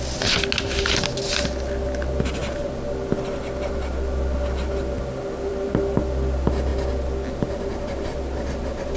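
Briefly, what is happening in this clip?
Soft-lead pencil writing on paper: irregular light scratches and taps of the strokes.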